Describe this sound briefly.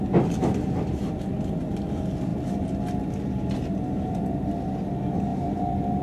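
Steady hum of a Southeastern Class 395 Javelin electric multiple unit standing at a station, heard from inside the carriage.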